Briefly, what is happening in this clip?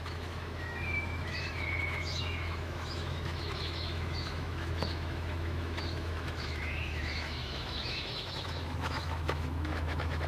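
A wheel brush scrubbing a foam-covered alloy wheel in quick strokes.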